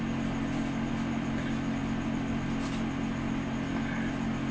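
Steady low hum with an even hiss of background noise, unchanging in level, with one faint tick about three seconds in.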